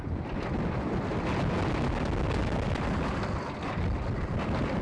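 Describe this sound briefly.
Inverted steel roller coaster train running on its track, with the roar of its wheels and rushing wind on the mounted camera.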